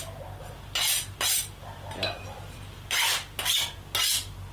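Hand file scraped in quick strokes across the edge of a freshly quenched damascus steel blade, about seven rasping strokes with a short pause in the middle. It is a file test for hardness: the file skates over the edge without biting, the sign that the steel is fully hardened.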